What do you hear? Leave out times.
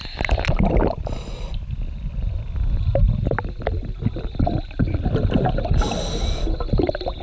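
Scuba divers breathing underwater through their regulators.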